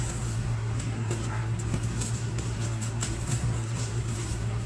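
Soft, irregular chewing and mouth clicks from someone eating buffalo chicken wings, over a steady low hum.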